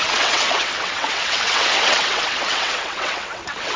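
Lake water washing on a sandy beach, small waves lapping, with some splashing in the shallows.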